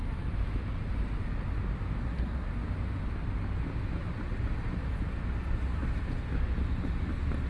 中山區成功里, Taipei City - In the square outside the station
In the square outside the station, Traffic Sound
Binaural recordings
Zoom H4n+ Soundman OKM II